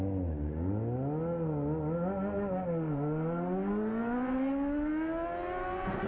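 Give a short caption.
Yamaha XJ6 inline-four motorcycle engine heard from the rider's seat.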